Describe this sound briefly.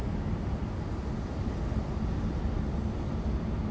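Steady low road rumble of a car cruising at highway speed, heard from inside the cabin: tyre and engine noise with no change in pitch or level.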